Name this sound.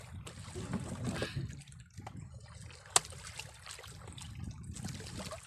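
fish club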